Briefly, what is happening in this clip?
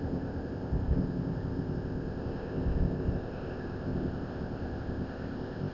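Ocean surf breaking and washing up a sandy beach, a steady rush of noise, with wind buffeting the microphone.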